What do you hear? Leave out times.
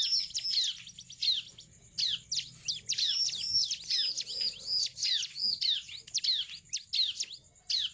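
Bar-winged prinia (ciblek) singing: fast runs of sharp, high, down-slurred chirps, one after another with short breaks between bursts.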